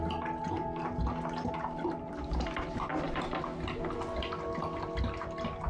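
Dog lapping water from a stainless steel bowl: quick, irregular wet laps, busiest in the middle.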